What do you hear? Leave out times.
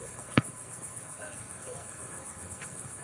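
Basketball dribbled on an outdoor asphalt court.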